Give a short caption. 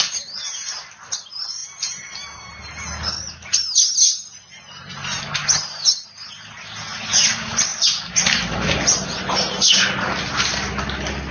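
Young long-tailed macaque screaming.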